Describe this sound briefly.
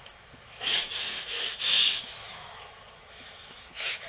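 A baby making a playful sniffling noise through her nose: two runs of quick, breathy sniffs.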